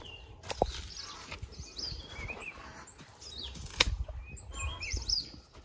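A hand hoe chopping into dry soil, with a knock about a second in and a louder one about four seconds in. Birds chirp between the strokes.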